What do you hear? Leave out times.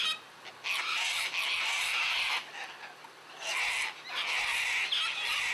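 A flock of sulphur-crested cockatoos screeching, several birds at once, squabbling as they feed.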